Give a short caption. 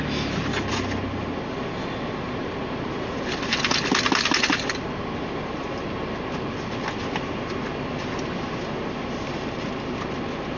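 Ford Bronco crawling over a rough off-road trail, a steady low rumble of engine and tyres.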